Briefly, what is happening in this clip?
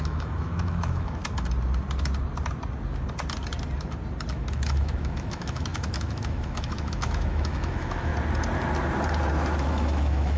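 Typing on a compact Logitech keyboard: quick, irregular plastic key clicks over a low outdoor rumble.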